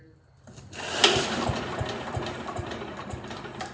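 The small engine of a 1947 Pond Lever Steer garden tractor running. It comes in with a sharp bang about a second in, then runs on as a steady, rapid mechanical clatter that slowly gets quieter.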